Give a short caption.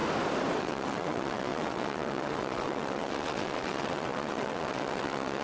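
Blizzard wind blowing as a steady, dense rush.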